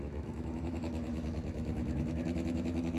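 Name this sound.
car engine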